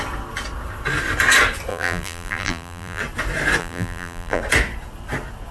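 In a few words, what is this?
wire pulling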